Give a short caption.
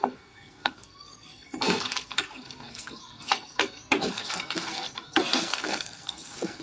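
Horn snail shells clattering against each other and the sides of a stainless steel pot as a wooden spatula stirs them: irregular runs of clicks and knocks.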